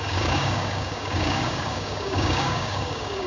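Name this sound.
motorcycle engine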